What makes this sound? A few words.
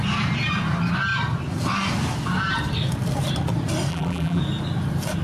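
bird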